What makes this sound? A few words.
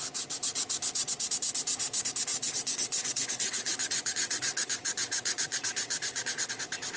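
marker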